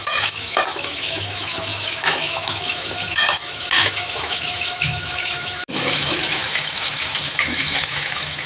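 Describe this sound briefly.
A spoon stirs and clinks against a glass bowl of vegetables in cream.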